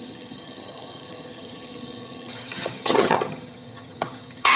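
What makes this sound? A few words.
power tool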